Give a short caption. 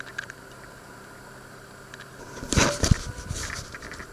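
Egg and butter frying in a hot steel pan: a soft sizzle with small scattered crackles and pops.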